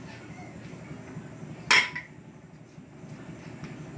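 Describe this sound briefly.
Food prep at a plastic cutting board.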